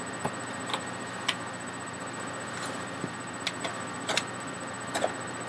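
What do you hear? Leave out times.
Scattered small clicks and snaps of a stretchy latex mask being gripped, stretched and peeled up off the head, over a steady background hiss.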